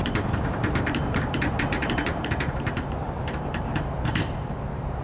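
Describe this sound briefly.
Gas station fuel nozzle pumping fuel into a truck's tank, a steady rushing noise with a run of sharp clicks.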